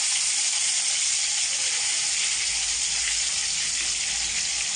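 Masala-coated fish slices frying in hot oil, a steady high sizzling hiss.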